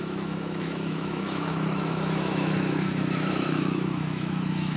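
A low, steady engine hum, like a motor vehicle going by, that grows louder toward the middle and then fades a little.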